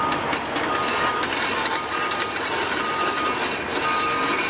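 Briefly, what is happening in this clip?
Large tracked demolition excavators, including a Caterpillar 374F, running with a steady diesel engine din. Over it an excavator's travel alarm beeps.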